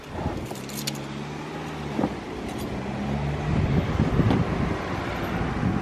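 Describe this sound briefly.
A heavy rubber trunk mat being pushed and settled into a car's trunk by hand, making light scrapes, rustles and small clicks.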